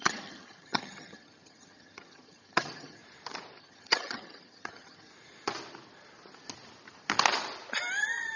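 Rapier and dussack sparring on a hardwood gym floor: a string of sharp, echoing knocks from stamping footwork and blades meeting, with a quick cluster about seven seconds in. Right after it a sneaker squeaks briefly on the floor, rising then falling in pitch.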